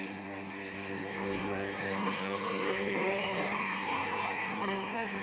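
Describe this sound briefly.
LawnKing 1800-watt corded electric lawn mower running.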